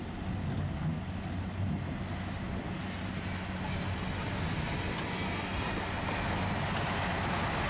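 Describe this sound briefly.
Heavy diesel earthmoving machinery running under load: a deep engine drone that shifts in pitch as it works.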